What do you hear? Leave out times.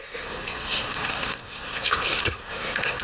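Hard plastic parts of a Voyager-class Transformers Optimus Prime action figure clicking as they are tabbed and snapped into place during transformation: several sharp clicks.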